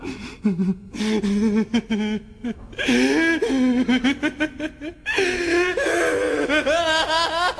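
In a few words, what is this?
laughter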